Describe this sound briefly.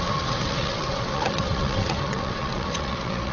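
GE ES44AC-H diesel-electric locomotive at the rear of a freight train passing close and pulling away: a low engine rumble and a steady whine that drops in pitch as it goes by, fading as the train recedes. Faint scattered clicks in the later part.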